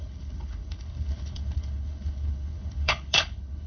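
Paratha sizzling in oil in a non-stick frying pan as it is lifted with a spatula, over a low steady hum. About three seconds in, two sharp knocks of the utensils against the pan.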